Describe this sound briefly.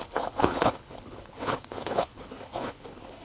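Fluffy blue freezer-frost ice being bitten and chewed.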